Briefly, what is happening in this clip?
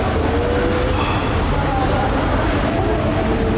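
A steady low rumble, with faint wavering voices above it.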